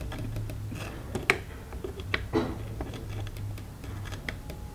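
Needle-nose pliers and a metal probe clicking and tapping against a capacitor's wire lead and the metal turret as the lead is bent and wrapped around it: a few faint, irregular small clicks, the sharpest about a second in.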